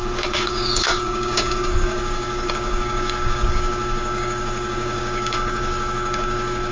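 Scattered light clicks and dull knocks of hands handling test gear and the TV's power cord on the workbench, over a steady electrical hum with a couple of held tones.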